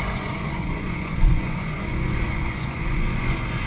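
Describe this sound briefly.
Dirt bike engine running at shifting revs as the bike is ridden over a rough dirt trail, heard from a camera on the bike or rider, with wind rushing over the microphone.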